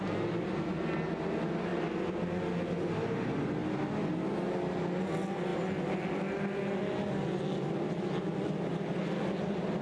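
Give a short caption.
Several winged oval-racing stock cars at racing speed, their engines running together in a loud, continuous mix whose pitches keep wavering up and down as the cars lap the dirt track.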